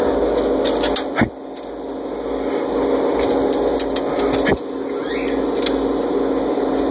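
A steady low hum with two sharp thumps, about one and a half seconds in and again about four and a half seconds in, and a couple of faint, short kitten mews.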